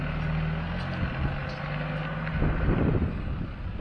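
A ute's engine pulling out of a driveway and driving off along the road, with a steady low hum that shifts about a second in and again past the middle. Wind buffets the microphone.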